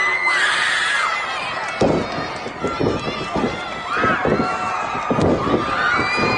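Pro wrestling arena crowd shouting and cheering, with many high-pitched voices calling out in long held yells. From about two seconds in, a run of sharp thuds comes from the ring as the wrestlers grapple and go down to the mat.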